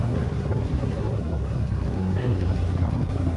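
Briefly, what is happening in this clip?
Wind buffeting the microphone on a moving motorcycle, a steady deep rush with the bike's road and engine noise underneath.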